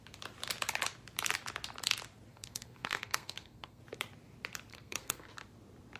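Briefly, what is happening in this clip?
Thin plastic packaging being handled and crinkled.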